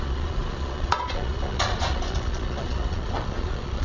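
Steady low rumble of a commercial kitchen's ventilation and gas range, with a sharp ringing clink about a second in and a short clatter near two seconds as a plate is lifted off pressed potatoes in a metal sauté pan.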